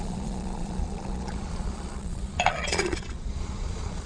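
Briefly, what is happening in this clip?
Portable butane camping stove burning with a steady hiss and low hum under a stainless steel pot.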